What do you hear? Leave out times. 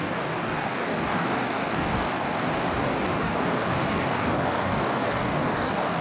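Rushing water of small mountain streams and waterfalls, a steady hiss.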